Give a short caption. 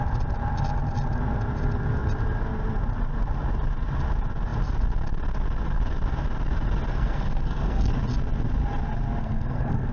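Car being driven on a race track, heard from inside the cabin: continuous engine, tyre and wind noise with a heavy low rumble.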